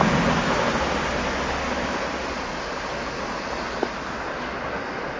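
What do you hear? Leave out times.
Tail end of a freight train rolling past on the rails, the wheel rumble fading away into a steady hiss as the last cars leave.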